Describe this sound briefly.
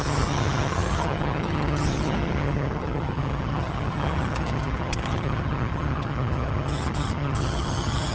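Aerosol spray paint can hissing in several bursts as black paint goes onto a rough plaster wall, over a steady low rumble of city traffic.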